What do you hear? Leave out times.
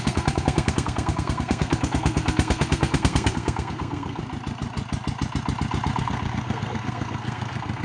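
Single-cylinder diesel engine of a Vietnamese công nông two-wheel-tractor vehicle chugging hard under load as it climbs a rocky hill, with a fast, even firing beat.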